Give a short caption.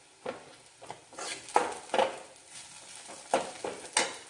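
Chopped onions and green chillies sizzling in hot oil in an aluminium kadai, a metal spoon scraping and knocking against the pan as they are stirred.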